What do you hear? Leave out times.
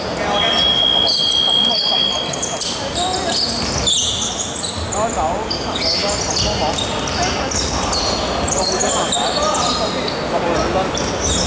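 Basketball bouncing on a hardwood court in a large echoing sports hall, with sneaker squeaks and players calling out.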